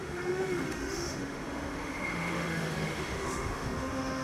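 Steady street-traffic noise from passing engines, with a couple of light metallic clinks of hand tools.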